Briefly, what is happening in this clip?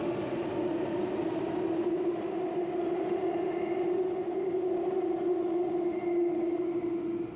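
Alstom Metropolis driverless metro train accelerating out of an underground station: electric traction motors whine, rising in pitch, over steady wheel and rail noise.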